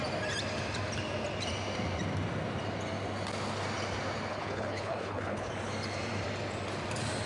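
Badminton hall ambience: a steady low hum and background noise, with scattered sharp shuttlecock hits and short shoe squeaks from play on the courts.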